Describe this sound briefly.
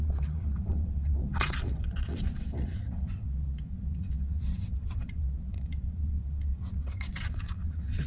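A leather sandal being handled: its large metal buckle gives light clicks and jingles, and the leather strap scrapes, with a few sharper clicks scattered through. A steady low hum runs underneath.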